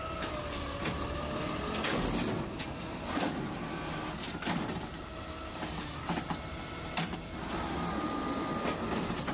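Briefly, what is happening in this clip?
Automated side-loader arm and grabber clamp on a garbage truck, cycling on hydraulics while the diesel runs with the PTO engaged. A hydraulic whine shifts up and down in pitch over the engine noise, broken by repeated clanks and knocks as the arm moves, in a test of the arm and clamp.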